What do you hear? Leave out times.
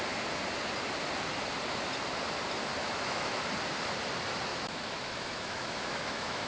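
Ocean surf: a steady rush of waves breaking and washing.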